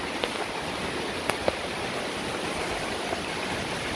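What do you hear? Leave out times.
Steady rushing hiss of a heavy downpour over a fast-flowing, swollen river, with a few faint sharp ticks.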